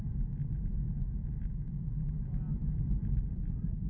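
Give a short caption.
Wind rushing over the microphone of a bicycle-mounted camera on a fast descent at about 30 km/h, a steady low rumble.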